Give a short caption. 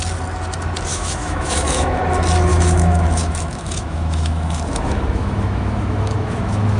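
Metal parts of a restored hand punch being handled and turned, with scattered sharp metallic clicks and light scraping over a steady low rumble.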